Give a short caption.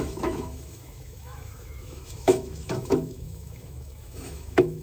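Metal knocks and clanks of a sheet-metal wood stove's oven door and a metal baking tray as the tray is pulled out of the oven.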